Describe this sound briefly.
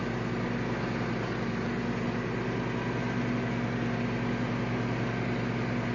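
Toro lawn tractor's 20-horsepower single-cylinder engine running steadily under load while mowing thick grass.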